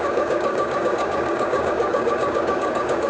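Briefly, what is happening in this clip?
Bernette B38 computerized sewing machine running steadily as it stitches out programmed lettering from its memory, with a steady motor whine under the needle's rapid rhythm.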